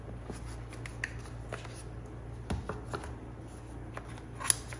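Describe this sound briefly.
Packaging being handled and opened.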